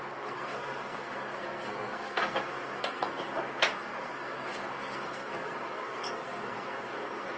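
Paper coffee filter being cut with scissors and handled: a few soft rustles and clicks between about two and three and a half seconds in, ending in one sharp click, over a steady low hiss.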